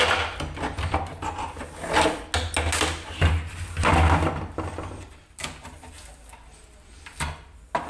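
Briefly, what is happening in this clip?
Hand tools working on an old wooden suitcase's metal fittings and wood.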